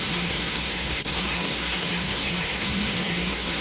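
Steady hiss with a steady low hum underneath: background room noise, with no distinct event.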